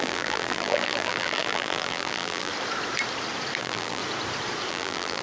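Steady rush of river water running through a rapid, with two sharp clicks about half a second apart near the middle.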